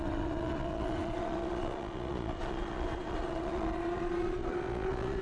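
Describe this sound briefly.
2012 Yamaha R6's inline-four engine pulling steadily at high revs, its pitch rising slowly and evenly as the bike gains speed.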